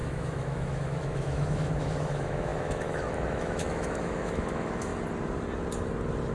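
Steady road noise heard inside a moving car's cabin: engine and tyre rumble at freeway speed, with no sudden events.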